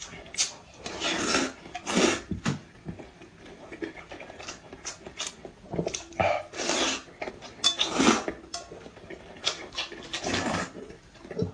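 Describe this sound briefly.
Close-miked noodle eating: repeated noisy slurps of noodles and broth from a metal bowl at irregular intervals, with chewing and small clicks between them.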